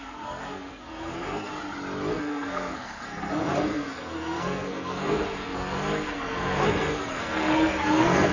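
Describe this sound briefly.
Dodge Charger V8 doing donuts.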